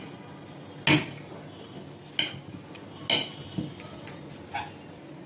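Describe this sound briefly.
Kitchen knife slicing peeled bananas on a plate, the blade knocking sharply against the plate with each cut: about five knocks.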